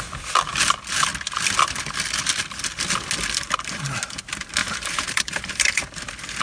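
Rummaging inside a car: irregular clicks, taps and knocks of objects being moved as someone reaches into the back seat, with the rustle of a nylon jacket.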